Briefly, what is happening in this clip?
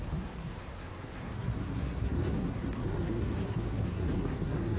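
Steady rain with thunder.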